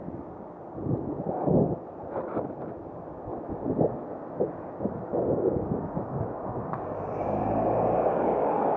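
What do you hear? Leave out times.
Wind buffeting the microphone of a moving camera in uneven gusts.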